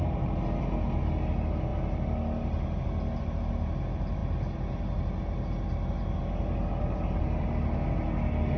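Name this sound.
bus engine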